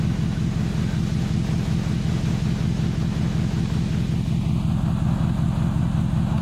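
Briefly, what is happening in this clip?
A vehicle engine running steadily at idle, a low, even hum with a fast pulse.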